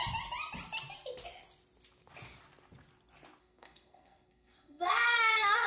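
Children's voices: talking in the first second or so, a quiet stretch, then a loud, high, drawn-out child's voice starting about five seconds in.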